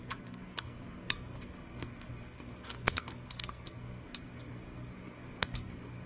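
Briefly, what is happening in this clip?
Small metal parts clicking and clinking as a valve retainer and valve locks are worked onto a valve stem in a spring height checker.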